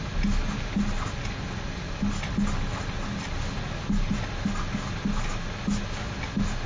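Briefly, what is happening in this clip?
Marker pen writing: quiet, irregular taps and short strokes of the tip on the writing surface.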